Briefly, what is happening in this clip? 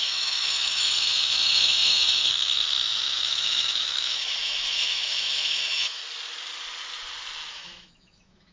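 Electric angle grinder starting up and running, its cutting disc pressed into raw meat.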